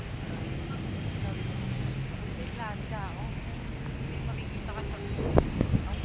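Road traffic from passing cars, trucks and motorcycles, a steady low rumble, with a thin high whine for about two seconds in the middle and a few sharp knocks near the end.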